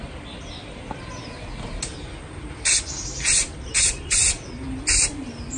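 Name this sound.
hiss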